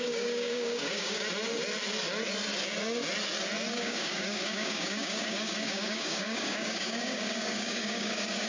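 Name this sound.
motocross bikes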